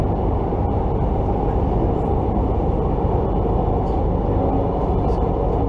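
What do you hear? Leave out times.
Moving train heard from inside the carriage: a steady rumble of wheels running on the rails.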